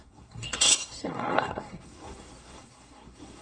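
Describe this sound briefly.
Kitchen utensils clinking and scraping at the counter.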